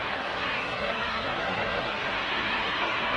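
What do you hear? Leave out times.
Twin piston-engine propeller plane landing.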